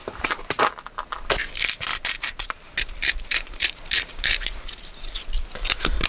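A quick run of clicks, taps and rustles from food and utensils being handled as a burger is put together on a plate.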